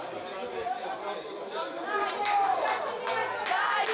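Several people's voices talking and calling over one another at a youth football pitch, with a run of sharp clicks from about halfway through.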